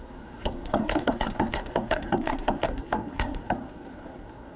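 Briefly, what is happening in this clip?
Clicking from work on a motorcycle's front brake master cylinder bleed fitting during brake bleeding.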